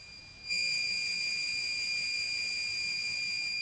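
A faint, steady high-pitched ringing tone with a few overtones above it. It starts about a second in and cuts off abruptly.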